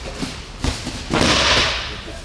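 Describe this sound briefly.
A wrestler taken down onto a padded mat.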